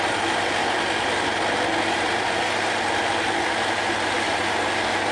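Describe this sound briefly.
Countertop blender motor running steadily as it blends a thick cornmeal cake batter.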